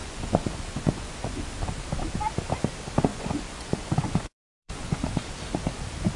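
Horse's hooves thudding on the sand footing as it canters and jumps, an irregular run of soft beats. The sound cuts out completely for a moment about halfway.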